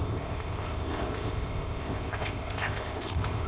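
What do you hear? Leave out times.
Insects trill steadily at a high pitch over a low hum.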